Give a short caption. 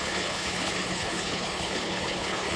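A vehicle on the move: steady engine hum under a loud, even road noise.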